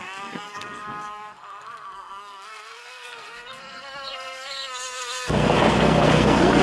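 Small single-cylinder engine of a three-wheeler played back sped up, which turns it into a steady high-pitched buzz with a slightly wavering pitch. About five seconds in, it cuts back to normal speed: the engine running at a low, steady pitch.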